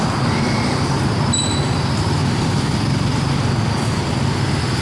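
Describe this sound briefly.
Steady low droning rumble, like distant engine or traffic noise.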